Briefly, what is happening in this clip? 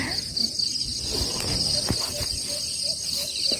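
Insects chirring steadily in a high, finely pulsing band.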